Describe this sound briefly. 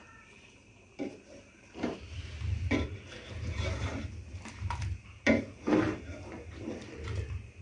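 Wooden spoon knocking and scraping against a steel cooking pot as chicken pieces are stirred with spices: irregular sharp knocks.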